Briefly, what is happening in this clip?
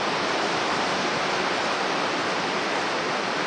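Heavy storm surf breaking, heard as a steady, even roar.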